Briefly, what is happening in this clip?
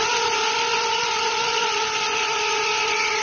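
Harbor Freight EarthQuake 3/8-inch impacting air ratchet running at full speed on air: a steady high whine with the hiss of exhaust air.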